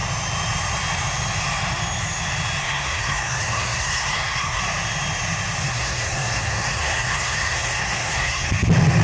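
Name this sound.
jet engine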